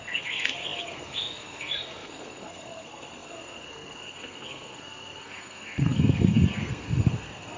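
Steady chirring of insects with several short bird chirps in the first two seconds. About six seconds in comes a louder low rumble lasting about a second, with a shorter one just after.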